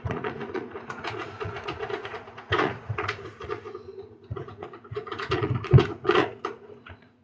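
Rapid, irregular scraping and scratching of a sharp tool against the corroded battery contacts of a child's toy, crusted with battery-acid residue. It comes in two spells with a short pause about halfway through.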